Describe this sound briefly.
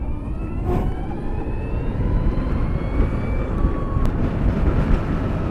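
LiveWire One electric motorcycle's motor whining as it accelerates.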